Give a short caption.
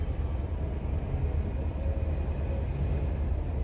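G8 diesel-electric locomotive approaching down the line, a low engine rumble growing steadily louder.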